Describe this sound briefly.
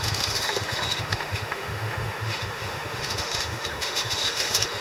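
Wind buffeting the microphone.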